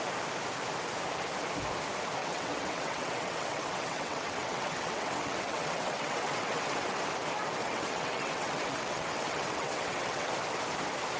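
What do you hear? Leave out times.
Rain falling steadily, a dense even hiss that holds level throughout.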